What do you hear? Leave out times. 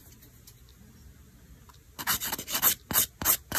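Hand nail file rasping back and forth over a gel-coated fingernail, filing the hard gel off.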